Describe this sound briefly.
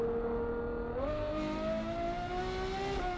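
Ferrari 812 GTS's naturally aspirated 6.5-litre V12 through a Novitec exhaust, heard from the driver's seat.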